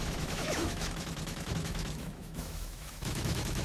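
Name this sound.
gunfire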